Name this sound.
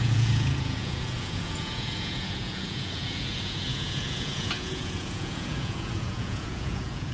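vehicle; metal clinks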